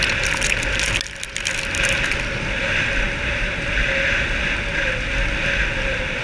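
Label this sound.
dog sled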